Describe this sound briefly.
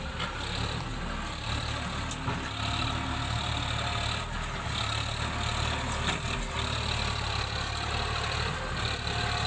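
Sonalika tractor's diesel engine running steadily under heavy load as it drags a soil-laden trailer through soft mud, the load heavy enough to lift its front wheels off the ground.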